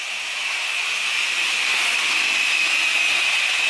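Electric polishing machine running steadily at low speed with a pad, spreading a silica-based ceramic coating on car paint; a continuous whirring whine that grows gradually louder.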